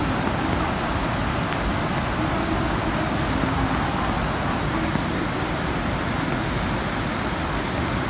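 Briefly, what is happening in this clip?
Rushing white water of river rapids and falls: a steady, even roar that does not change.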